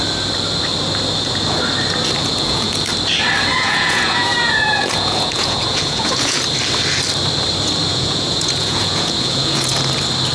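A rooster crows once, a call of about two seconds starting about three seconds in, over a steady high-pitched drone. Scattered light clicks and taps of a knife cutting meat on a wooden board.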